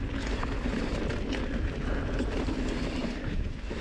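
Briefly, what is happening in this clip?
Mountain bike riding down a dirt trail: tyres rolling and crunching over the ground, with the bike rattling over bumps and wind rumbling on the microphone.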